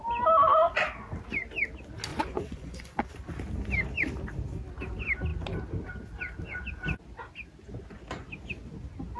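Hens clucking: one louder call about half a second in, then quiet short high chirps and a few soft knocks.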